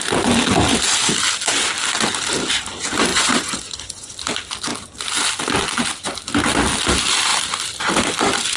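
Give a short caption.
Black plastic bubble wrap and clear packing tape crinkling, crackling and tearing as a parcel is cut open with scissors and pulled off a cardboard box, with many sharp clicks and snaps.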